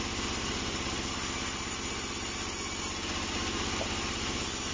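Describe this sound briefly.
Band sawmill running with a steady mechanical drone as it rips pine logs into boards.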